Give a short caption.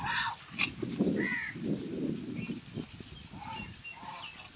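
Indistinct voices talking in short bursts, over rustling and handling noise close to the microphone.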